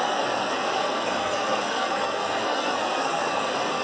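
Jet aircraft in flight: a steady, loud rushing noise of engines and airflow.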